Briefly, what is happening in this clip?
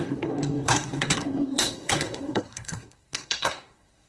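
Small balls rolling along plastic toy race track and knocking against the machine's pieces.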